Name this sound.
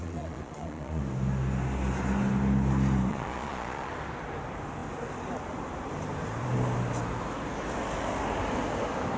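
traffic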